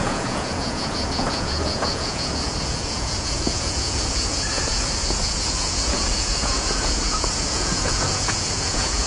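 Insects chirring in a steady high-pitched chorus, pulsing rapidly for the first couple of seconds and then continuous.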